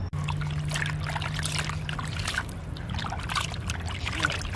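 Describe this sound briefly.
Water sloshing and trickling as hands rub and rinse small fish in a basin, in irregular bouts with sharp drips and splashes.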